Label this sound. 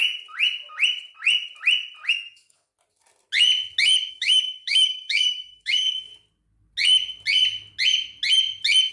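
cockatiel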